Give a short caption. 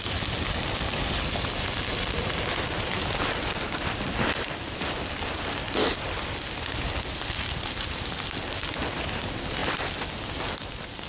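Open firewood pyre burning, hissing steadily with scattered crackles and pops.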